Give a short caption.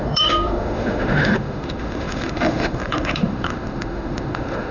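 A spoon clinking and scraping against ceramic dishes while soup is served and eaten.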